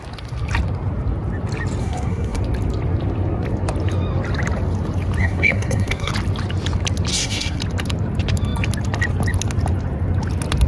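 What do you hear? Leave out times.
Cygnets and goslings peeping: short high calls scattered throughout, over a steady low rumble.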